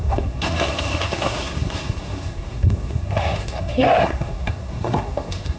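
A cardboard shipping box being opened and unpacked: flaps rustling and light knocks as hands work inside it, and plastic air-pillow packing crinkling, loudest about four seconds in, as it is pulled out.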